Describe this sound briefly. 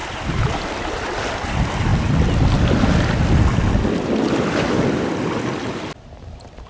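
Wind buffeting the camera microphone.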